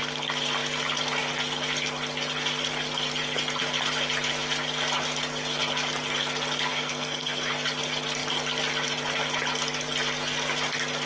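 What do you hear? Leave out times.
Red fox eating meat from a metal tray: scattered small wet chewing clicks and smacks, with a few sharper ticks, over a steady hiss and a low hum.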